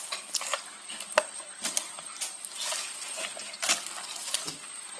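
A fillet knife cutting through a walleye's flesh along the backbone, with irregular small clicks and crunches as the blade passes over the bones.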